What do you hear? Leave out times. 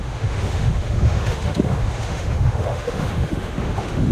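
Wind buffeting the microphone of a camera on a kayak.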